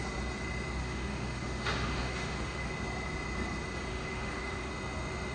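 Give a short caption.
R188 subway train at a station.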